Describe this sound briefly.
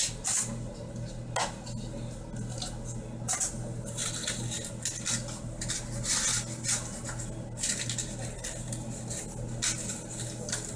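Kitchen utensils and dishes clinking and clattering in irregular clicks and knocks, with a low steady hum underneath.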